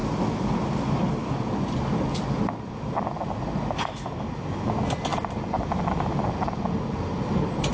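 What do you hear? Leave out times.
San Francisco cable car running on its rails: a steady rumble and hum, with frequent sharp clicks and clacks over the track.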